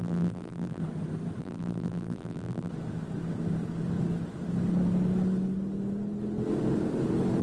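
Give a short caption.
A Volvo V50 T5's turbocharged 2.5-litre five-cylinder engine pulling hard on track.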